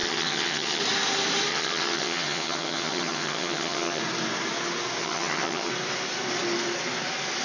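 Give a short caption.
Tri-ang diesel railcar's electric motor running steadily as the three-car train climbs an incline.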